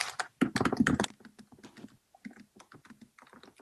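Typing on a computer keyboard: a quick run of key clicks in the first second or so, then a few scattered faint clicks.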